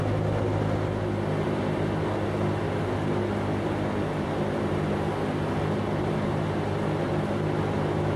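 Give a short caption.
Berns Air King 20-inch reversible box fan running: a steady motor hum under the rush of air from the spinning blades. The motor runs smoothly with no added oil.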